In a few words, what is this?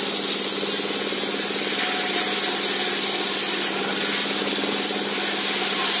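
circular saw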